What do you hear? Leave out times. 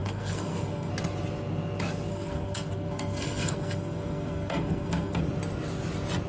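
Metal spatulas striking and scraping a stainless-steel ice-cream-roll cold plate as they chop a freezing ice cream mix.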